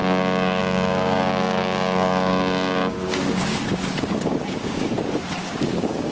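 Allure of the Seas cruise ship's horn sounding one long, steady blast that cuts off about three seconds in, followed by wind on the microphone and water noise.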